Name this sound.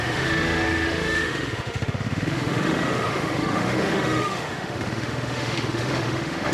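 motorcycle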